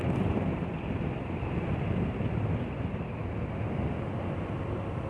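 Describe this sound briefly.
Bajaj Pulsar RS200's 200 cc single-cylinder engine running at road speed through an open exhaust, with the muffler and dB killer removed. The sound is a loud, steady rumble heard from the rider's seat.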